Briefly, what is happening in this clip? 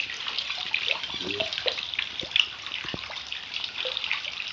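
Water splashing and trickling into a small lined garden fish pond from a pipe outlet, a steady patter of drops striking the surface.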